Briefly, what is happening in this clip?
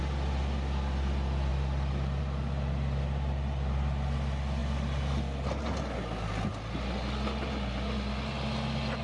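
Case 1840 skid steer's diesel engine running steadily on a test run after a worn hydraulic pump drive coupler has been replaced.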